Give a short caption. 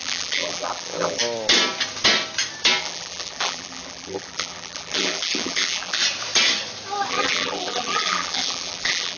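A metal spatula scraping and clanking over and over against a wok as noodles are stir-fried, with steady sizzling of the food in the hot pan.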